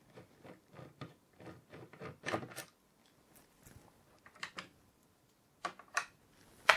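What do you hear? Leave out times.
A Phillips screwdriver unscrewing the screws that hold a motherboard's plastic AM4 retention clips, with clicks and light rattles of the small screws and plastic parts being handled and set down. The sounds come in short bursts with brief pauses between them.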